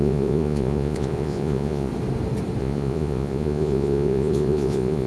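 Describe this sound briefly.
Cabin noise of an Airbus A330-200 taxiing: a steady rumble with a droning hum that wavers slightly in pitch.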